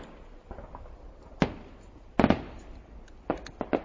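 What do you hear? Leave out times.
Fireworks shells bursting.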